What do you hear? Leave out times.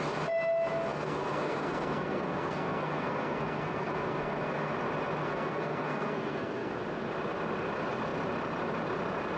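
KiHa 200 series diesel railcar heard from inside the cabin as it pulls away from a stop: a steady diesel engine and running rumble.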